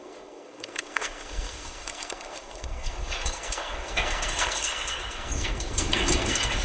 Montreal: Point St-Charles - Point St-Charles
equipment used: Zoom H4
QC, Canada, 21 March, ~09:00